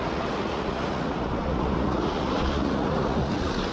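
Sea surf washing and breaking over shoreline rocks, with wind buffeting the microphone in a low rumble.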